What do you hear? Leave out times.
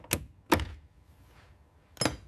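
Hand tools clicking and knocking on car body metal.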